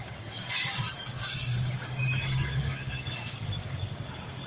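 Busy city street traffic, with a vehicle engine passing close. Its low hum builds from about a second in and holds steady.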